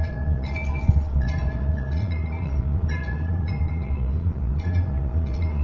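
Wind chimes ringing, struck irregularly about once or twice a second, several tones sounding together and dying away slowly, over a steady low rumble.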